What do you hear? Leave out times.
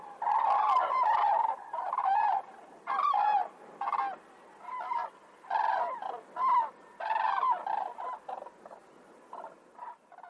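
Cranes calling.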